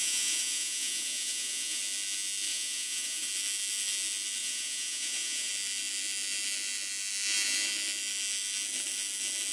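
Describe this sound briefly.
TIG welding arc on a cast aluminum wheel, buzzing steadily as it makes a cleaning pass without filler, boiling contaminants out of the beveled crack.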